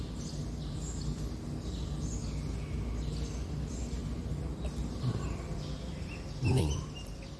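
Small birds chirping, short high calls repeated every second or so, over a steady low hum.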